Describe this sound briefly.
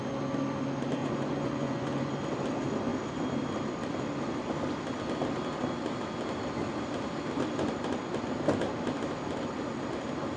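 701-series electric multiple unit running between stations, heard from its driving car: a steady rumble of wheels on rail with a few sharp rail-joint clicks.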